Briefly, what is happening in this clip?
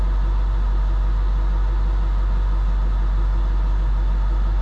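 Farm tractor's diesel engine idling steadily, with a deep low drone. A few faint ticks from wires being handled.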